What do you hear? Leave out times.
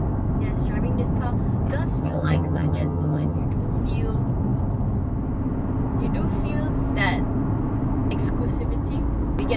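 Cabin noise of a 2019 Aston Martin DB11 V8 cruising at a steady speed: its 4.0-litre twin-turbo V8 runs with an even low hum, under road and tyre noise.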